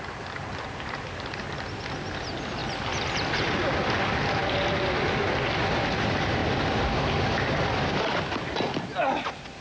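Crowd noise around a grass tennis court, growing louder over several seconds. About eight seconds in come the sharp pops of a racket striking a serve, followed by a few more knocks.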